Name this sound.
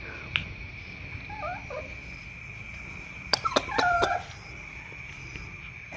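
animal call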